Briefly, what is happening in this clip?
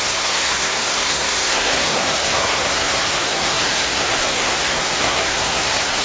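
Steady rushing of falling water from an indoor waterfall, a loud even hiss, with a few faint short bird calls above it.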